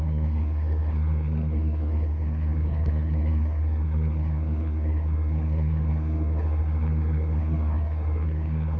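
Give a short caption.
Interior running noise of a diesel passenger train: a steady low drone of engine and wheels on rails.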